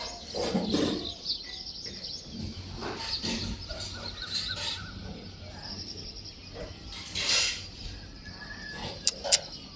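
Birds chirping in the background of an open rural scene, with two sharp clicks near the end.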